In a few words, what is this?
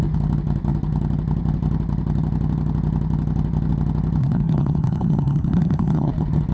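ATV engine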